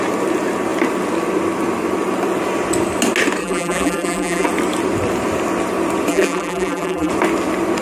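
Diced potatoes and peanuts sizzling in a steel kadhai as they are stirred with a metal spatula, with several sharp clicks of the spatula knocking against the pan.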